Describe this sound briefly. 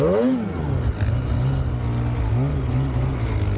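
Polaris Khaos 9R snowmobile's two-stroke engine under way.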